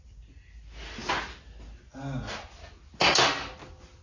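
Handling noise in a workshop, ending in one sharp clunk a little over three seconds in that rings briefly and is the loudest sound.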